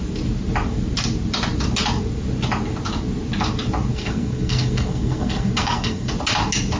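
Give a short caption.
Typing on a computer keyboard: irregular runs of quiet key clicks with short pauses between them.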